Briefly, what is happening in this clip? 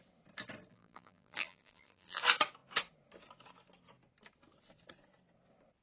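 Handling noise from a clear plastic cassette case and its paper J-card insert: a run of sharp plastic clicks and rattles with paper rustling as the insert is taken out and unfolded.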